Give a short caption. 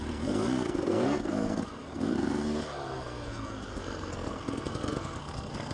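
Enduro dirt bike engine revving up and down over and over as it is worked up and down a rough, stony track. Knocks and clatter from the bike run through it.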